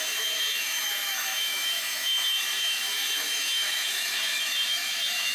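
Blade mSR micro RC helicopter hovering and flying, its small electric motors and rotors making a steady high-pitched whine that wavers slightly in pitch as the throttle changes.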